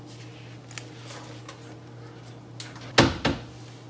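Two sharp knocks about a third of a second apart near the end, over a steady low hum and a few faint clicks.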